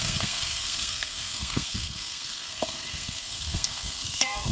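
Sliced onions sizzling as they fry in hot oil in a large aluminium pot, with a metal slotted spoon stirring and scraping through them. A single sharp metallic clink rings out near the end.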